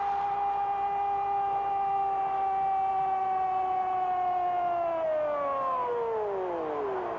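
A TV football commentator's long held goal cry: one high-pitched shouted 'gol' sustained for about seven seconds, sliding down in pitch near the end.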